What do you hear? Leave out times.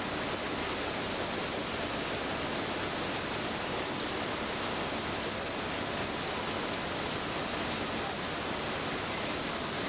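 Shelled maize pouring in a steady rushing hiss from a side-tipping trailer into a receiving hopper, with a low engine hum underneath.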